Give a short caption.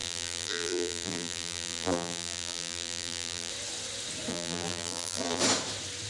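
Blended spice paste sizzling hard as it hits hot oil in an aluminium wok.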